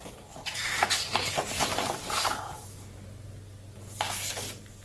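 Paperback book pages turned by hand: a soft rustle of paper with small clicks, then another brief rustle later on.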